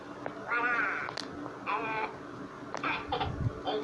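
A high-pitched voice gives two short calls with wavering pitch, about half a second in and again about one and a half seconds in. A few sharp clicks fall between them.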